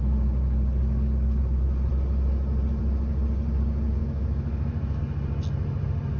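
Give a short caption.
Scania N230UD OmniCity double-decker bus's diesel engine running hard under load, heard from on board.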